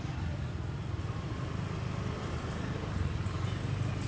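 Steady low rumble of road traffic, continuous and even throughout.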